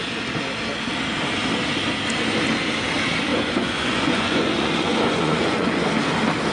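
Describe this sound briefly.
NMBS-SNCB type 29 2-8-0 steam locomotive passing with its cylinder drain cocks open.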